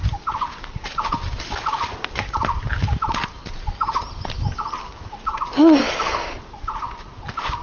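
A short animal call repeating steadily about twice a second, with scattered crunches of footsteps on dry leaf litter and a brief vocal sound about six seconds in.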